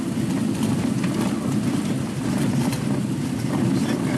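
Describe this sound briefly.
Light aircraft's piston engine and propeller droning steadily, heard from inside the cockpit.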